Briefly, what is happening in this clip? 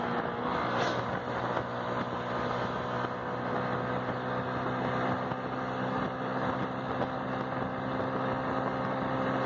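Hero Glamour's 125 cc single-cylinder four-stroke engine pulling under full acceleration, its pitch climbing steadily.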